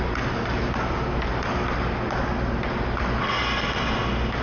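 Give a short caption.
Table tennis rally.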